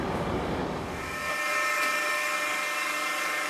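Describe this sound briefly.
Hydraulic press molding rubber tennis ball cores, its pump motor giving a steady whine while the mold halves clamp shut.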